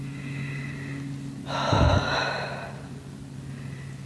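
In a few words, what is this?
breathing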